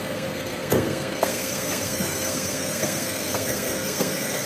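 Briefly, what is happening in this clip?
Fish weighing and sorting conveyor (DHWS600×200-6, six grades) running: a steady machine hum with frequent irregular clacks and knocks as fish go down the line and the diverter arms swing.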